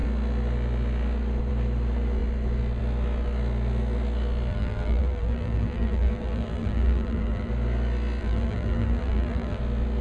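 Bench buffer's electric motor running with a steady hum, its soft buffing wheel spinning at about 3,400 RPM while a wooden piece is held lightly against it for polishing.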